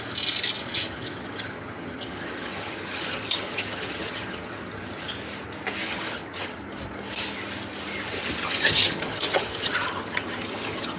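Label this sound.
iron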